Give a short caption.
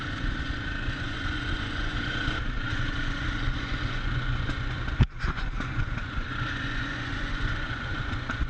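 KTM enduro dirt bike's engine running steadily as the bike is ridden, heard close up from a camera on the rider.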